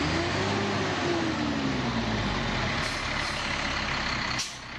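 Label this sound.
diesel engine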